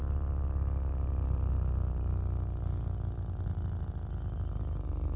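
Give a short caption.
JL Audio 7-inch subwoofers in a sealed enclosure playing a loud, deep, steady bass drone from a bass test track.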